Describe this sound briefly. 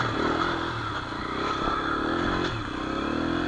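Dirt bike engine being ridden through snow, its pitch rising and falling repeatedly with the throttle.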